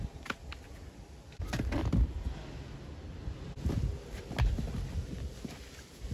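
Stonework knocks: stones being handled and set, with a few dull knocks and one sharp, loud crack of stone on stone about four and a half seconds in.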